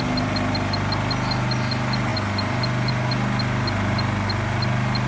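Two Honda EU2000 inverter generators running steadily: a low engine hum that wavers slightly as the two units beat against each other. A faint, high ticking repeats about three to four times a second.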